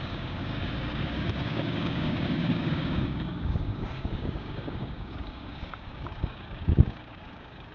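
Mitsubishi Pajero SUV's engine pulling under load as it reverses through deep mud, louder for the first three seconds or so and then easing off. Wind rumbles on the microphone, with a sharp thump about seven seconds in.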